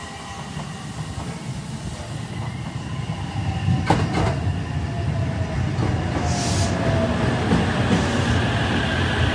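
Electric commuter train pulling into the platform, growing louder as it comes in. A sharp clack from the wheels comes about three and a half seconds in, followed by a whine that falls in pitch as the train slows and a short hiss of air.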